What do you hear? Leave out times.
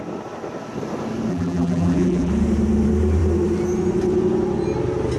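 Double-stack intermodal freight train rumbling away.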